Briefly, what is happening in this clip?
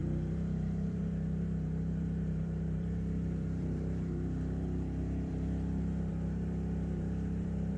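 ATV engine running while the machine wades through deep floodwater.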